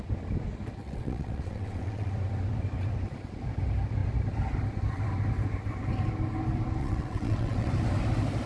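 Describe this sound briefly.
An engine running with a steady low rumble and a faint hum over it.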